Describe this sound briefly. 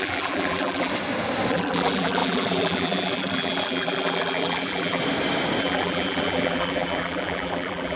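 Boeing 747-400 with four Rolls-Royce RB211 turbofans passing low on final approach to land.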